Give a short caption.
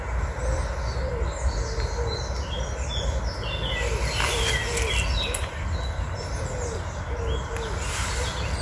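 Wild birds singing, a scatter of many short chirping notes throughout, over a steady low rumble of outdoor background noise.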